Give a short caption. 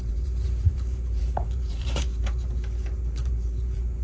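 Plastic Lego pieces being handled and pressed together: scattered light clicks and rustles.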